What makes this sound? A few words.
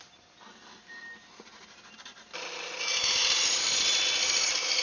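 bandsaw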